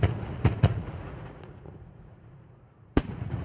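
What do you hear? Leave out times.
Aerial firework shells bursting in steady succession.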